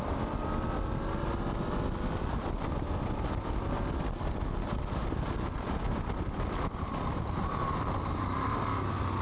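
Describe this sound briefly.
Aprilia Tuono's engine pulling hard through a run of bends, its pitch rising and falling again and again as the rider accelerates, backs off and changes gear, over loud wind rush.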